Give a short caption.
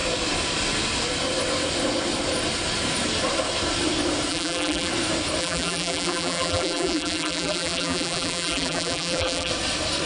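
Cog railway steam locomotive working hard as it pushes its coach uphill.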